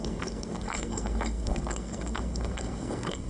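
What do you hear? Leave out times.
A person chewing a mouthful of soft, creamy baked mushroom julienne, with many small, irregular mouth clicks.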